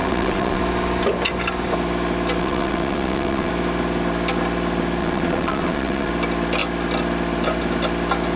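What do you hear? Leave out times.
Suzuki kei mini truck's small engine idling steadily, with scattered light clicks from handling the strap and wire.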